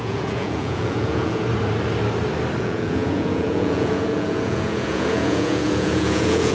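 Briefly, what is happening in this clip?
A pack of Thunder Bomber stock cars racing on a dirt oval, their engines running together in a steady drone.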